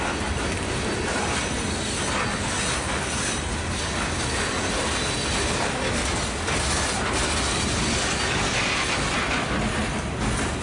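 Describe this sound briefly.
Loaded coal hopper cars of a long freight train rolling past close by: a steady heavy rumble of wheels on rail.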